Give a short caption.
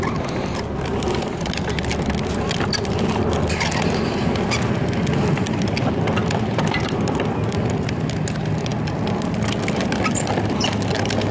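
A child's tricycle rolling slowly over rough asphalt.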